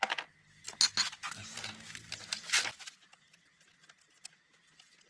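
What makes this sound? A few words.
rooster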